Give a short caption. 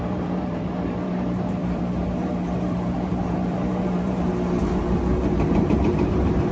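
Roper RTW4516FW2 top-load washing machine running in its spin cycle: a steady motor hum.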